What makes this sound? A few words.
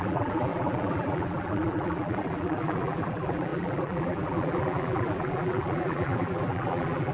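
vehicle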